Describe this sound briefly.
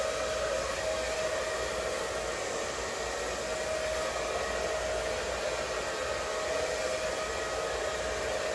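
Handheld hair dryer running steadily: a constant rush of air with an even motor whine that holds one pitch throughout.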